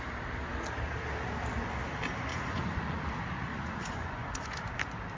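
Car running steadily, a low even hum and rumble, with a few faint clicks about four and five seconds in.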